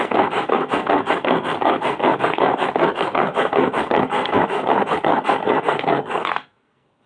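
Hand-pull plastic chopper worked rapidly, its blades churning chopped aloe vera leaf pieces in water with a fast, even rattling and scraping rhythm. It stops abruptly near the end.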